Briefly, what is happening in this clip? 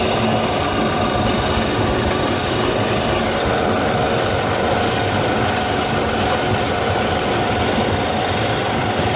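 A motor-driven water pump running steadily, a continuous mechanical hum with a few tones that waver slightly in pitch.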